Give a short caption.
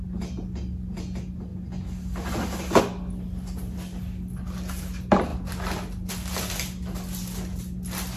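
Objects being handled and moved about: scattered rustling and clatter with three sharper knocks spread through, over a steady low hum.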